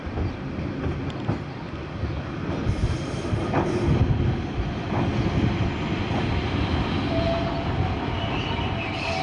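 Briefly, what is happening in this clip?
Pacer diesel railbus approaching over the points and passing close beneath, its underfloor diesel engine running with a low rumble that builds as it nears.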